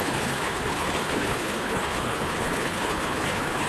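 Steady rush of muddy floodwater flowing fast across a road.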